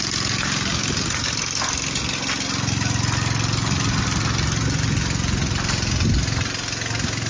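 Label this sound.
excavator engine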